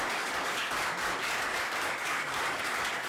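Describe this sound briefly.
Audience applauding, a loud, steady patter of many hands clapping.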